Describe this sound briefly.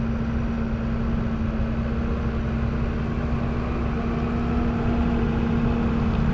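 Tractor engines running steadily under load while pulling ploughs through grass ground.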